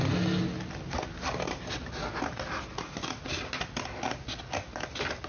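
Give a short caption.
Scissors cutting through thin cereal-box cardboard: an irregular run of short, crisp snips as a drawn shape is cut out.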